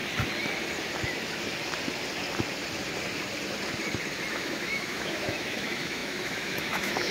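Steady rush of running water from a small mountain-fed stream, with a few faint soft taps and brief faint bird chirps.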